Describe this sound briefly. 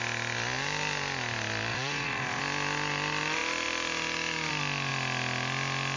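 Red Redmax two-stroke chainsaw cutting through a fallen birch trunk, its engine pitch rising and falling as the chain bites into the wood.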